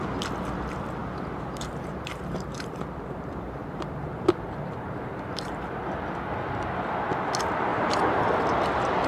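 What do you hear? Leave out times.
Close-miked eating sounds: quiet chewing with occasional small clicks over a steady background noise.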